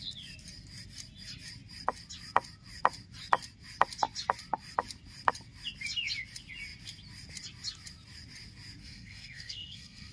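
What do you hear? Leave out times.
Wooden rolling pin rolling out stuffed paratha dough on a wooden board: a steady soft rubbing broken by sharp clicks and knocks, many in quick succession late on. Birds chirp now and then in the background over a steady high-pitched tone.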